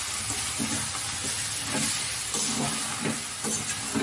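Cabbage and catfish-head ghonto sizzling softly in a stainless steel kadai while a spatula stirs and scrapes through it, a short scrape about twice a second over a steady hiss.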